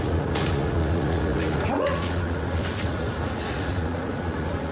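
A dog gives one short, rising whine about two seconds in, over a faint steady hum.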